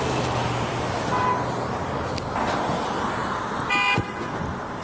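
Road traffic noise from passing cars, with one short car horn toot about four seconds in.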